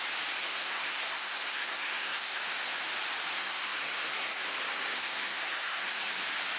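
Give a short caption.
Heavy rain falling on a flooded street, an even, loud hiss.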